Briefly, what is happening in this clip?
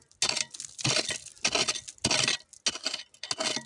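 Steel pry bar scraping and jabbing into a bank of packed clay and gravel, with quick runs of crunching scrapes and small stones cracking loose while crystals are dug out of the vein.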